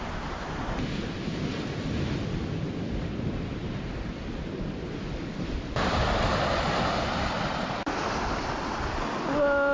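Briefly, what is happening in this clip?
Sea waves washing on a rocky shore, with wind rumbling on the microphone.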